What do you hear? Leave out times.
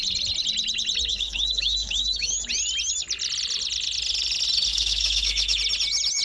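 Domestic canary (canário belga) singing continuously: fast trills and rolls of high, rapidly repeated notes, one phrase running straight into the next.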